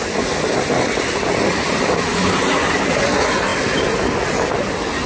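Steady city street ambience, mainly a haze of traffic noise, with no single event standing out.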